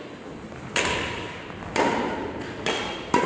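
Badminton rackets striking a shuttlecock in a rally: four sharp hits, the last two close together, each with a short ring after it.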